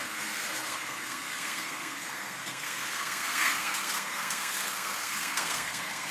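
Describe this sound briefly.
Polistil electric slot cars running on a plastic track: a steady whir and rattle that swells now and then as a car passes.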